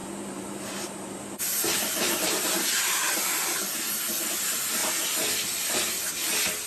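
Bench polishing motor running with a steady hum. About one and a half seconds in, the gold-capped watch case is pressed against the spinning rouge mop, and a louder hissing rub with irregular scrapes takes over.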